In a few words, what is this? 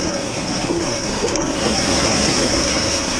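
airplane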